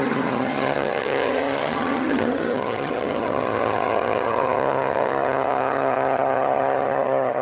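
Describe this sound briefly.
Pontiac Firebird drag car's engine idling with a loud, lumpy rumble.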